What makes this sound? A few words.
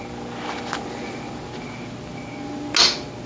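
toggle switch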